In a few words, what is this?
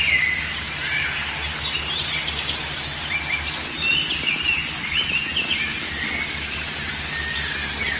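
birds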